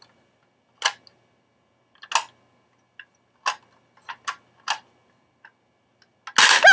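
Crocodile Dentist toy's plastic teeth pressed down one at a time, each giving a single sharp click, about seven clicks spaced irregularly. Near the end comes a loud clatter with a brief high-pitched cry and a heavy thump.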